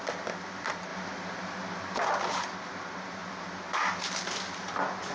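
Handling noises of the lunchbox and its contents being moved about: a couple of light taps or clicks, then several short rustling scrapes.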